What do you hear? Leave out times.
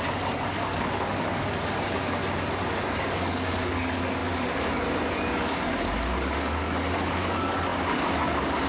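Diesel engines of heavy earthmoving machines running under load, with the low engine note shifting a few times.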